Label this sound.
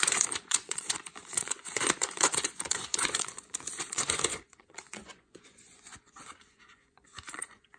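plastic packaging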